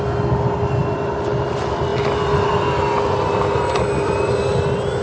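Electric motor and propeller of a small foam RC Piper Cub J3 floatplane in flight, a steady whine with fainter higher tones slowly gliding in pitch as it passes.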